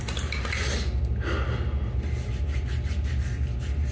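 Hands rubbing aftershave splash onto freshly shaved skin: faint rubbing, with a few soft clicks in the first second.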